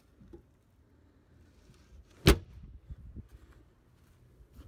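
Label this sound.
car door latch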